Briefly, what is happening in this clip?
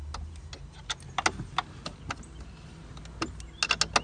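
Allen wrench turning long, tight bolts by hand into a front grab handle mount, giving irregular sharp metal clicks and ticks as the key shifts and catches in the bolt heads.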